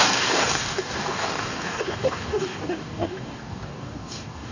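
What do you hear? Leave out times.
New Zealand sea lion pup splashing and thrashing in shallow water: a series of separate bursts of splashing and sloshing.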